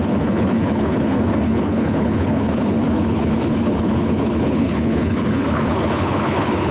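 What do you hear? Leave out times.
Claas Lexion 750 Terra-Trac combine with its 18-row corn head, running steadily under load while harvesting corn, heard from inside the cab. It is a loud, continuous machine drone with a steady whine on top.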